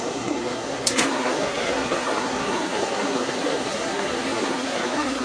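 Pool pump motor running with a steady hum just after its strainer lid is closed, working to regain prime so water circulates again. A single sharp click about half a second in.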